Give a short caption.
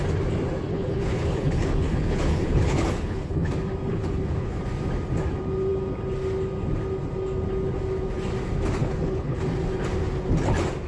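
DAF DB250LF double-decker bus heard from the lower saloon while moving: a steady driveline whine over engine and road rumble, with body rattles and a couple of sharp knocks. Late on the whine falls away and the noise drops as the bus slows.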